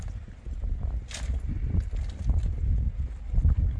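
Dry brushwood sticks clattering and scraping as they are gathered by hand on stony ground, with a couple of sharper knocks, over a steady low rumble.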